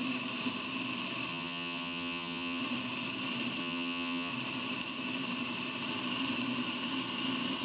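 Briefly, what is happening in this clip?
Harrison lathe drilling into a spinning metal workpiece with a large twist drill under flowing coolant, running with a steady hum.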